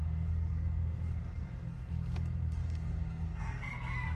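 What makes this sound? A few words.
rooster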